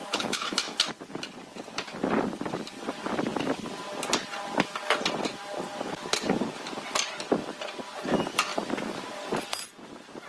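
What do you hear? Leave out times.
A steel pry bar prying the slats off an old wooden pallet: a rapid, irregular string of sharp cracks and knocks as nailed boards split away and clatter onto the concrete floor.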